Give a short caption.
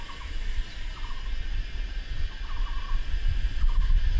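Steady hiss of heavy rain.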